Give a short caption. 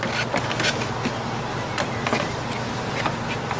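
Air intake hose being handled and fitted onto the engine.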